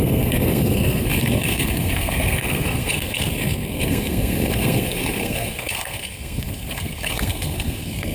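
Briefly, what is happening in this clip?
Wind buffeting a helmet-mounted camera's microphone, mixed with tyre rumble and rattling from a mountain bike descending a rough dirt trail.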